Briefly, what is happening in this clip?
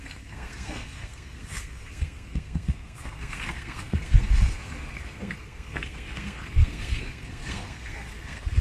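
Sea waves washing on a sandy beach, with a few low thumps on the microphone.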